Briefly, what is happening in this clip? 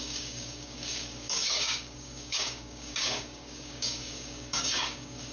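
Metal spatula scraping and turning rice in a hot wok, about eight quick strokes.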